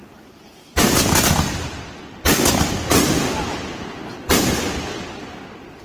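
Magnus Ghost Killer 4-inch canister shells firing: four heavy booms from mortar lifts and hard shell breaks, the last three about a second to a second and a half apart, each rolling away in a long echo.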